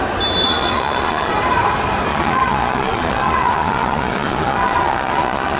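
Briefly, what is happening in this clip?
Crowd chatter and shouted voices echoing through a large sports hall.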